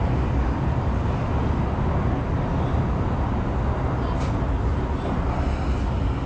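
Steady low rumble of a moving East Rail line mid-life refurbished Metro-Cammell electric train, heard from inside the passenger car. There is one faint click about four seconds in.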